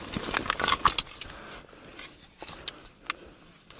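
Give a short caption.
Rustling and clattering handling noise.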